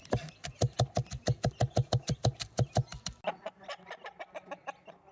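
A knife chopping meat on a board in quick, even strokes, about six or seven a second, for about three seconds, then slowing to lighter, scattered taps.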